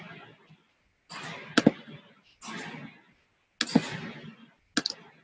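Computer mouse clicks: a few sharp clicks, one quick pair about one and a half seconds in and single clicks later. Soft rustling noises come roughly once a second between them.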